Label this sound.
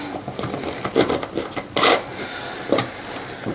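pouring water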